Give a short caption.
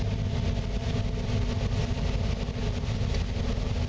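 John Deere combine harvesting corn, heard from inside the cab: the engine and machinery running with a steady, unbroken drone.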